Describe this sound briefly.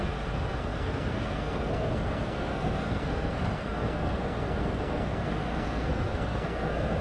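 Steady rumble of a vehicle being driven: engine, tyre and wind noise with a heavy low end, unchanging throughout.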